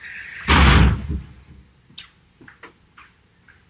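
A short squeak, then a single heavy thump about a second in, followed by a few faint clicks.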